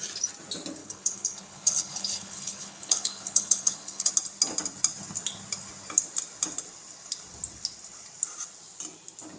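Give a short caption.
Wire spider strainer clinking and scraping against a metal kadhai while fried colocasia-leaf rolls are lifted out, with hot oil sizzling steadily underneath.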